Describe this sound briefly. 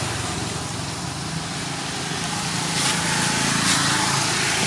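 Motor vehicle engine hum from passing road traffic.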